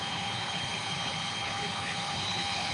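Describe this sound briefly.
Learjet 45's turbine running with a steady high whine made of several fixed tones over a rushing noise.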